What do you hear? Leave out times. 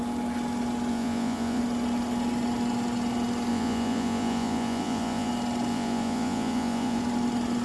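Phillips gun drilling machine running under power, its drill head feeding along the slide: a steady electric-motor hum with a strong low tone.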